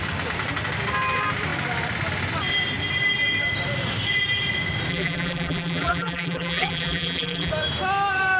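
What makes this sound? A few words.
traffic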